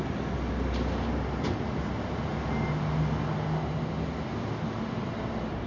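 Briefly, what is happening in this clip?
Steady low background rumble of vehicle engines.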